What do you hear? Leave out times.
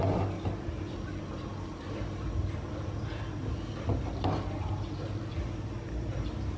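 A metal wok of melting sugar being shaken by its handles on a gas burner turned to full flame, giving three sharp knocks against the burner grate.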